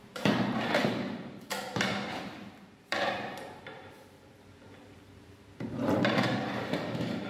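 Long metal ladle stirring thick curd rice in a large aluminium pot, knocking and scraping against the metal in several strokes. Each stroke starts sharply and fades off, with a quieter lull in the middle.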